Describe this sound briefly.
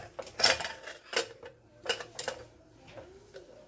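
Aluminium pressure cooker lid being fitted and twisted shut, with a string of metal knocks and clicks as the lid and handles lock together.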